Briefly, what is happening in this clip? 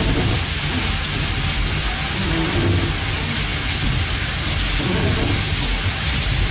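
Ice blown through a large ribbed hose into a boat's fish hold: a steady rushing hiss.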